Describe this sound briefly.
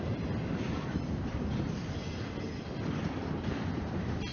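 Double-stack intermodal freight cars rolling past close by: a steady, loud rumble of steel wheels on rail, with short high-pitched wheel squeals coming and going and scattered knocks of wheels over the rail.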